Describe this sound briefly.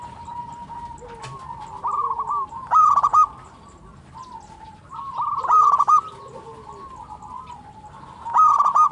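Zebra dove (perkutut) singing.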